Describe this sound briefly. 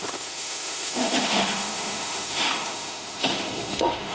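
Beef ribs sizzling steadily over charcoal briquettes in a cast iron camp oven.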